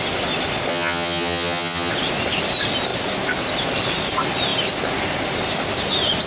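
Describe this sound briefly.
Steady hiss of summer rain with many small birds chirping and twittering throughout.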